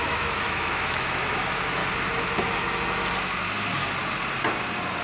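Flatbed tow truck's engine idling steadily, with a small knock midway and a sharp knock about four and a half seconds in.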